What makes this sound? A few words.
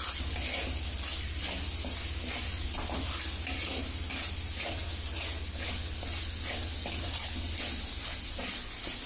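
stirring pot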